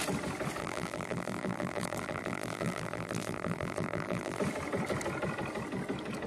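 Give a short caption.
Boat engine running steadily at low revs, a fast even low throb, with a couple of brief sharp clicks.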